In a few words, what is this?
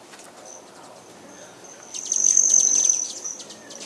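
insect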